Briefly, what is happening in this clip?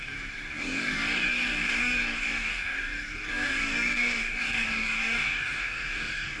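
KTM enduro motorcycle engine running hard off-road, its pitch repeatedly climbing as it revs up through the gears and dropping on each shift or throttle lift, with a steady hiss over it.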